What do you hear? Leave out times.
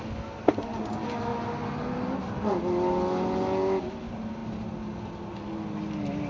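BMW E36 M3 straight-six engine heard from inside the cabin, its revs climbing and dropping several times with throttle and shifts.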